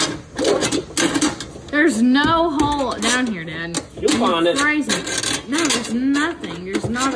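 Voices talking, mixed with a series of light clicks and knocks from a sealed-beam headlight being handled and pressed into its fender housing.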